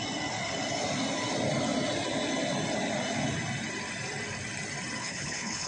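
WAP7 electric locomotive rolling slowly past as it pulls out: a steady rumble of the locomotive and its wheels on the rails, with a faint steady whine on top, swelling a little around one and a half seconds in and easing off toward the end.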